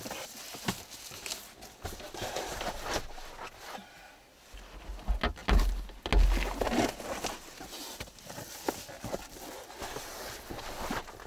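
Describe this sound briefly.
Crinkling and rustling of reflective foil window covers being taken down and folded inside a Jeep Wrangler's cabin, with several sharp knocks and thumps against the interior.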